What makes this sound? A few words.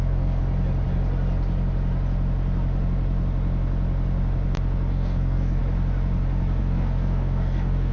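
bus engine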